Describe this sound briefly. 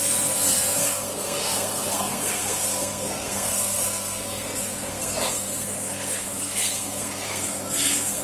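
Pressure-washer pump of a self-service car wash machine running with a steady hum, while the water jet from its spray gun hisses against a van's body panels, the hiss swelling and fading as the spray moves.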